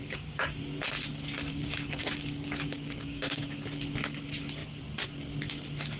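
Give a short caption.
Blocks of dyed SPRI gym chalk being squeezed and crumbled by hand, giving irregular crunches and sharp snaps as pieces break. A faint steady low hum runs underneath.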